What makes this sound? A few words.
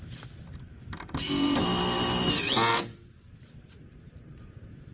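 cordless drill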